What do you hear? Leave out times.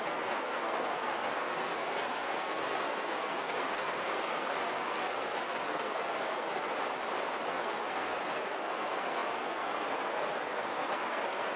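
Steady rush of wind and road noise from a car driving at speed, picked up by a camcorder microphone mounted on the car's roof, even and unchanging throughout.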